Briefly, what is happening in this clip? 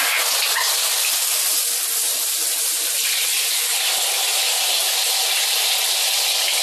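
Handheld shower head spraying water onto a tiled floor.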